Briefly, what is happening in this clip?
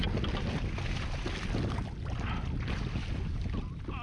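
Wind buffeting the microphone over water splashing as a hooked wahoo thrashes at the surface beside a kayak.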